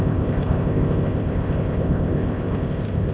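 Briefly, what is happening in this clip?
Go-kart driving around a track: a steady, low engine drone with rushing noise and no letting up.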